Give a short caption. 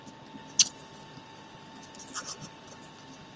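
Scissors snipping paper, cutting a small printed picture out around its outline. There are a few short crisp cuts.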